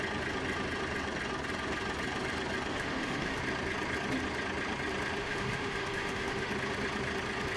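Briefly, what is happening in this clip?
Diesel engine of a narrow-gauge Lyd1 locomotive running steadily.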